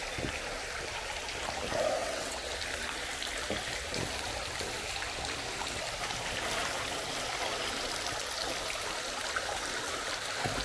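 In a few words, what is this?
creek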